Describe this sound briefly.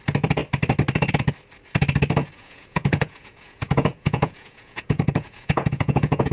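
Graham crackers in a plastic sandwich bag crushed under a wooden rolling pin.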